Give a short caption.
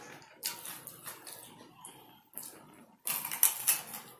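Close-up eating sounds: crisp crunching and small clicks of a fork and a glass sauce bowl.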